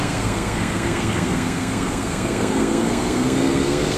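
A motor vehicle's engine, its pitch climbing slowly and steadily from about a second in, over a steady outdoor background noise.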